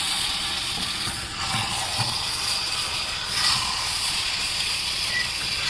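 Marinated paneer tikka with onion and capsicum frying in oil in a steel kadai: a steady sizzle, with the scrape of a wooden spatula stirring it a few times. The masala is being roasted and kept moving so it does not stick to the pan.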